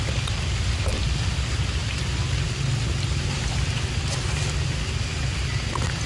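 A steady low rumble, with a sharp click about half a second in and another about five and a half seconds in.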